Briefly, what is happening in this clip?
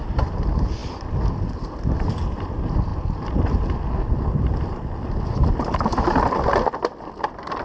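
Mountain bike riding over rough dry dirt singletrack at speed, heard mostly as wind rumbling on the camera microphone, with tyre noise and frequent rattles and knocks from the bike over bumps. Late on the wind rumble drops off and the ride sounds quieter.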